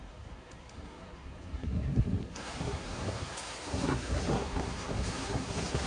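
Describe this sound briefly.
Gusty wind buffeting the microphone: a low rumble that rises and falls.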